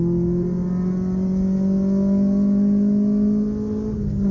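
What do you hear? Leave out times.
Haima Haifuxing sedan's engine heard from inside the cabin while it laps a race track under load. The engine note climbs slowly and drops sharply several times as the driver changes gear or lifts for corners, with tyre and road noise underneath.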